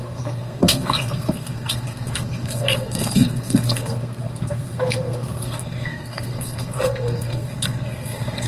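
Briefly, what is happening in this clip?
Close-miked eating sounds: wet, sticky smacks and clicks of lips and mouth while chewing saucy chicken barbecue and rice and sucking sauce off the fingers.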